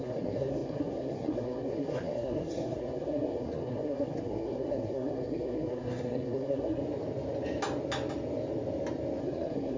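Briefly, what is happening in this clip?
Steady low machine roar filling the shop.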